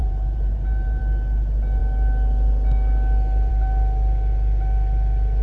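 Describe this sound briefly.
A 2007 Kia Sportage engine idling in Park, heard from inside the cabin as a steady low rumble. A thin, high whine comes and goes over it.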